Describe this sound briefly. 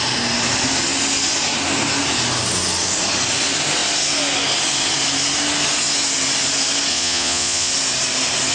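Unlimited super stock pulling tractor's multi-turbocharged diesel engine running at full power as it pulls the sled down the track.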